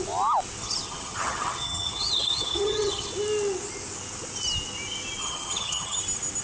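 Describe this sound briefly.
Owl hooting: two pairs of short hoots, over a background of small birds chirping.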